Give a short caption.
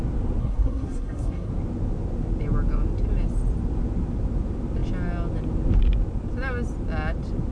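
Steady low rumble of road and engine noise inside a moving car's cabin.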